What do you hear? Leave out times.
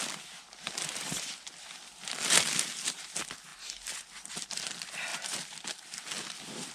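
Irregular crinkling and rustling of handled material, with a few short light knocks.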